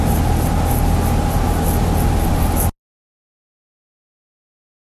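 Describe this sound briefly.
Low, steady sizzle of diced onion and spices cooking in a pot, with faint crackles.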